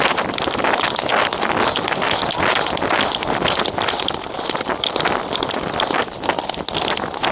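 Horse hoofbeats, a dense run of irregular sharp knocks, heard close over the rustle and knocking of a jostled camera.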